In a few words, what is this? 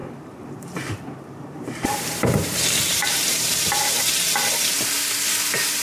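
frying pan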